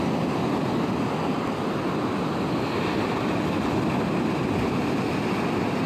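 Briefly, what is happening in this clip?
Sea surf: waves breaking and foaming up the shore in a continuous rush that swells and eases as the waves come in.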